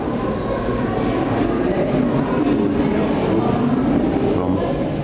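Steady, loud background din with indistinct voices mixed in, without clear words.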